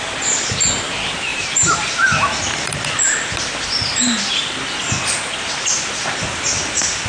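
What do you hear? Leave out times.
Many short, high bird chirps and whistles from several directions over a steady background hiss.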